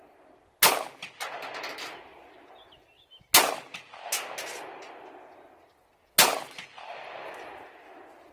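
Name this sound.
pistol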